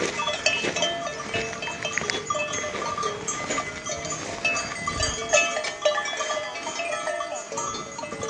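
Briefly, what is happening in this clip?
Bells on grazing cattle clinking and clanking irregularly at several pitches.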